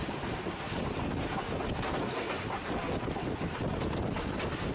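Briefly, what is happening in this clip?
Heavy wind rushing over the microphone at an open window of a moving railcar, with the train's running noise underneath.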